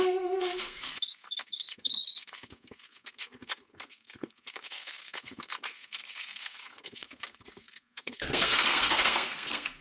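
A woman's sung line trails off about half a second in. Scattered clicks and clattering of things being handled follow. Near the end comes a loud rushing noise of about two seconds with one sharp click in it.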